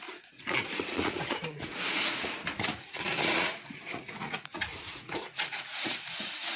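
Cardboard box flaps and the plastic film wrapped around a two-burner stove rustling and crinkling as they are handled, in an irregular run of scrapes and crackles.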